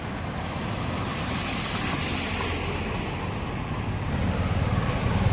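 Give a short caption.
Vehicles driving through floodwater on a road: engines running and water sloshing and splashing around the tyres.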